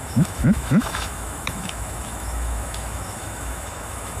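A man's short, rising questioning 'hm?' hums, four in quick succession in the first second, followed by a single sharp click; after that only faint steady outdoor background noise.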